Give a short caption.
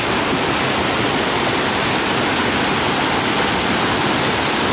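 River rapids rushing over rocks: a steady, even sound of white water.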